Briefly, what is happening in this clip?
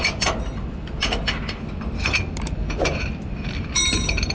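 Hand tools clicking and knocking on metal while an igniter plug is unscrewed from a jet engine's diffuser case.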